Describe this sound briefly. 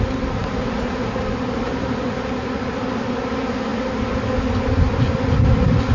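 A swarm of Russian honey bees buzzing around an open hive box in a steady, even hum.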